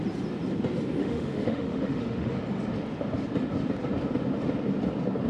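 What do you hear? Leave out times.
A train of passenger coaches rolling past behind a departing steam locomotive, a steady rumble with the wheels clicking over the rail joints.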